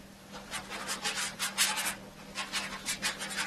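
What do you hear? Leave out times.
Paintbrush dabbing and scraping on a stretched canvas: faint, irregular scratchy strokes coming in quick flurries, over a steady low hum.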